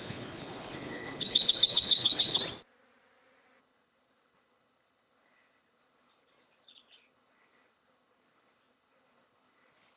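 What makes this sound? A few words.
animal call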